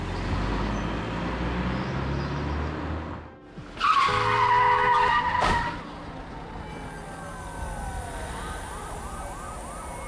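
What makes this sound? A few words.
car crash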